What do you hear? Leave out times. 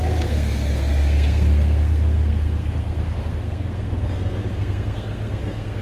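Car engines running at low speed: a steady low engine hum.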